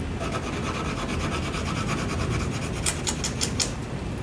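Colored pencil shading back and forth on paper: a faint, fast scratching, stronger for about a second near the end.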